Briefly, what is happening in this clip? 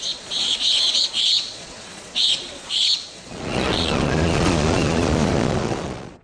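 Birds chirping in short repeated bursts.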